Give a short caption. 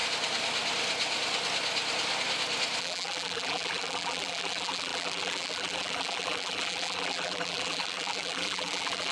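Three small air-cooled single-cylinder engines coupled into a homemade three-cylinder unit, running together at a steady speed on a test run. They make a loud, continuous clatter.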